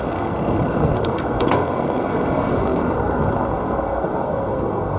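Steady outdoor background noise with a single sharp click about one and a half seconds in.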